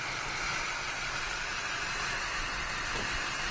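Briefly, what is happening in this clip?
Ford Super Duty pickup's engine running steadily at low revs while the truck tows a mired tractor forward.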